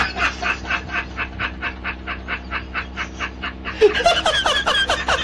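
A man laughing hard and uncontrollably in rapid, even bursts, about four to five a second, breaking into a higher, shriller laugh about three and a half seconds in.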